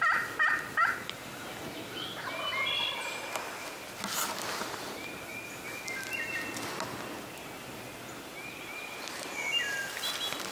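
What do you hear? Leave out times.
Turkey yelping.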